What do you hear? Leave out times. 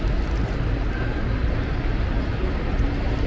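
Steady low rumble of road traffic and outdoor airport ambience.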